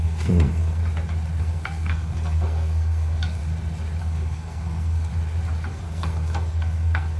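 Scattered light clicks and taps of a cooking utensil against a frying pan, some with a short metallic ring, over a steady low hum.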